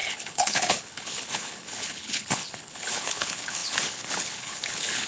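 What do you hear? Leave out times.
Dry bamboo leaves and stems rustling and crackling as someone pushes through a bamboo thicket and handles freshly cut bamboo shoots, with many sharp irregular snaps and crunches.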